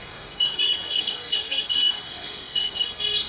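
A vehicle horn sounding a rapid series of short, high-pitched toots over steady street traffic noise. It starts about half a second in and stops just before the end.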